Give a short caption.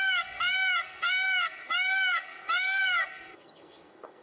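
Indian peacock calling: one long, loud call.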